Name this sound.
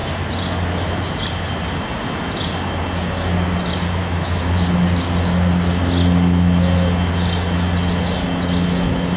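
birds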